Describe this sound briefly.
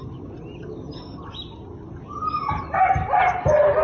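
Husky barking.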